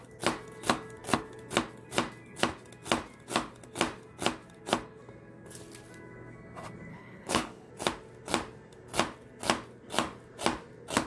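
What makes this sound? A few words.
knife chopping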